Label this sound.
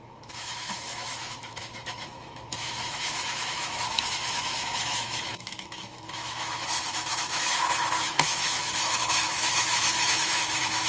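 sponge scrubbing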